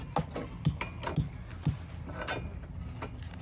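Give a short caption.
Scattered sharp metallic clicks and clinks as the bench's bolts and hardware are worked loose by hand.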